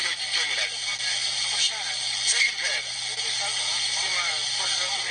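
A man's interview dialogue, a question and a short answer, recorded poorly over a steady hiss and low hum.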